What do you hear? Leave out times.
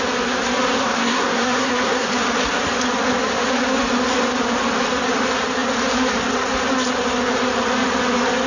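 Honey bees buzzing at a hive entrance, many wings humming at once in a steady drone.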